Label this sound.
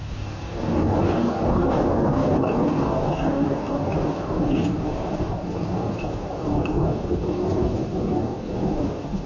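thunder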